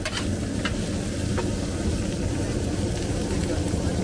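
Chopped meat sizzling on a hot steel griddle, with a few sharp clicks of a metal spatula against the plate in the first two seconds, over a steady low rumble.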